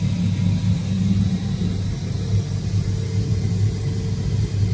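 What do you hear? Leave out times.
GNUTTI G359 transfer machining center cutting metal parts: a steady machine hum with a hiss over it, broken by three short, sharp knocks.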